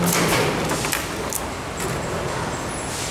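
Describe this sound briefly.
Two-wheeled self-balancing scooter (hoverboard) knocking and clattering on concrete as it is tipped, rolled and tumbled in a rough-handling test.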